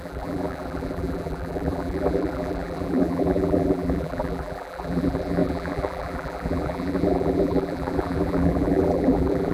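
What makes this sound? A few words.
wind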